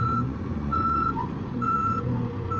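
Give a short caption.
A John Deere 310K backhoe loader's diesel engine running, its revs swelling and dropping as the machine works.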